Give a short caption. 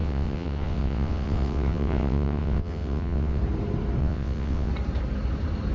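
Wheel loader's diesel engine running steadily while the operator works the hydraulics to test a ram fitting that has just been re-threaded and refitted.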